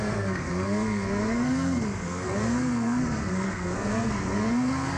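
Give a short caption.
Ski-Doo Freeride 850 Turbo two-stroke snowmobile engine running under throttle, its note rising and falling over and over as the rider works the throttle.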